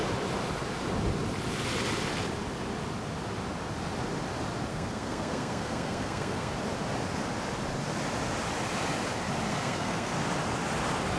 water crashing into rocks at the Playa de Benijo (sony d50)